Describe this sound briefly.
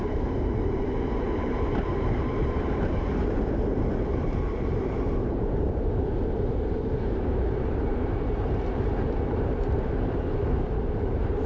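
Steady rumble of wind on a helmet-mounted action camera and the wheels of a Backfire Zealot electric skateboard rolling on a paved trail.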